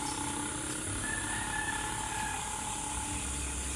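Steady outdoor ambience with a continuous high insect drone, with a faint extra tone for a second or so in the middle.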